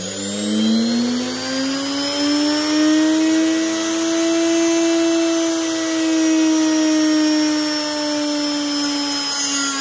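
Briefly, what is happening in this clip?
Universal motor from an automatic washing machine, running unloaded on a triac speed controller.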